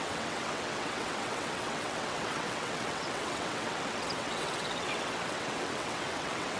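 Steady, even hiss of quiet outdoor ambience, with a faint, short high trill about halfway through.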